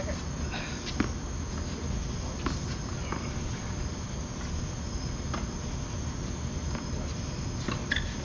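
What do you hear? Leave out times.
Tennis rally on an outdoor hard court.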